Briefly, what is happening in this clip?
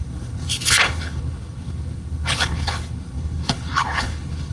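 A thin metal blade scraping and shaving fibrous residue off a bare shoe heel in many quick, light strokes. After about the midpoint it gives a few sharper, louder scrapes.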